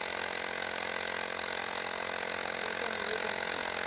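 Milwaukee electric demolition hammer running, heard faintly as a steady, even noise with no separate blows standing out.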